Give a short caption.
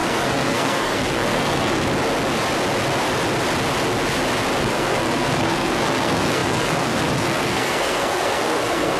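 F-14A Tomcat's twin Pratt & Whitney TF30 turbofans at full power on a carrier catapult.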